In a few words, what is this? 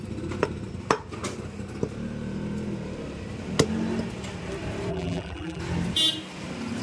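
traffic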